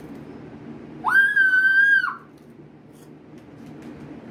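A single high-pitched squeal, about a second long, that swoops up and then holds steady. It is a reaction to the burn of the Carolina Reaper cheese curls just eaten.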